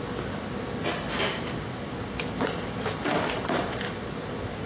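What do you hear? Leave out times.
A baby's hands slapping and patting a plastic high-chair tray: a scattering of knocks.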